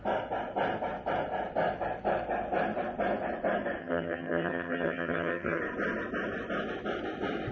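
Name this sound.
model locomotive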